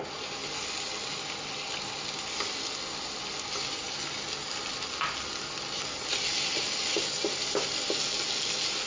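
Mashed potatoes sizzling in hot oil and spices in a stainless steel pan, a steady frying hiss that starts as they go in, with a few clicks of a spatula stirring them in around the middle and later.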